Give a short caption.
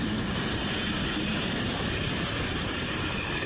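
Husqvarna TC250 two-stroke motocross bike ridden hard, heard close up from onboard. The engine revs up in repeated bursts of throttle and drops back between them, about half a dozen times.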